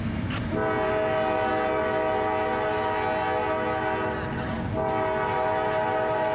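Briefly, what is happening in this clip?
A CSX diesel freight locomotive sounds its multi-chime air horn in four long blasts as it approaches a grade crossing.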